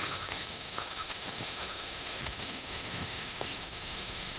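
A steady high-pitched insect drone, with small clusters of faint bird chirps now and then.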